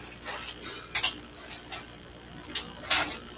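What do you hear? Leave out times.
A few faint, scattered ticks of sprinkles being shaken from a small plastic container onto an iced cake in a baking pan.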